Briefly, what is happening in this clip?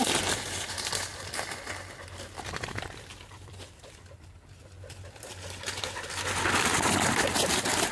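Dry leaves and twigs rustling and crackling close to the microphone.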